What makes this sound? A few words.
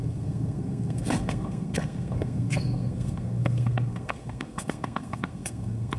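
tennis ball strike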